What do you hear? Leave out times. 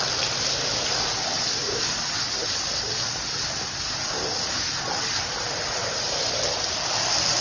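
Water from a garden hose spraying onto a soaked carpet, rinsing out the suds: a steady hiss and splatter of spray on the wet pile.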